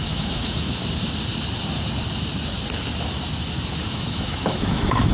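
Steady wind noise on the microphone, with one sharp pop about three seconds in, which fits a softball landing in a fielder's leather glove on a catch. A few fainter knocks follow near the end.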